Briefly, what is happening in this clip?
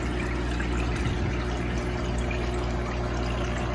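Steady trickling and splashing of aquarium water, with a low steady hum underneath from the tank's running equipment.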